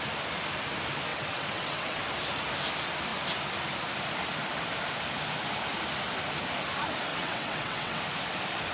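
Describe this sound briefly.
Steady rushing noise, even and unbroken.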